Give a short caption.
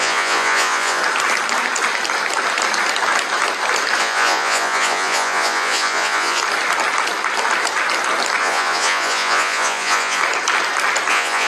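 An audience applauding steadily after a lecture, a dense sustained clapping that eases only slightly in loudness.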